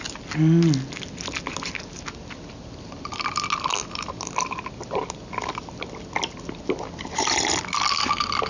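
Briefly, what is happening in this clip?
Close-miked mouth sounds of eating aburasoba noodles.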